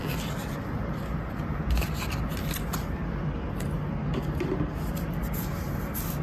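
Paper insert cards being handled and shuffled: light rustling with a few soft clicks, the clearest about two, three and nearly four and a half seconds in.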